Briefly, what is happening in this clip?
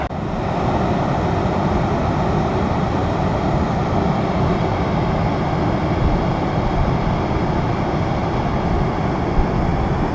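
Small multirotor drone's propellers whirring steadily.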